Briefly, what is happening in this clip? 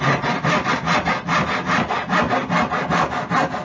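Hand sawing wood: a backsaw cutting down the cheeks of tenons in a board, in stretches of back-and-forth strokes broken by short gaps.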